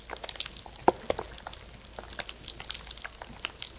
Sound effects > Objects / House appliances
Ice Cubes Melting in Plastic Cup - Contact Mic
Recorded with a Metal Marshmallow Roaster + Morsel contact mic into a Tascam X6 Portacapture. I stuck the mic onto a plastic cup of warm water with a handful of ice cubes melting in it and cranked the gain way up to where even lightly touching the cup could make it clip. Processed with Ableton Live and RX 11 to help it sound a bit cleaner and normalize the volume.